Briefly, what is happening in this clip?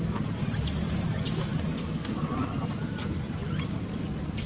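Infant macaque giving a series of short, high-pitched squeaks.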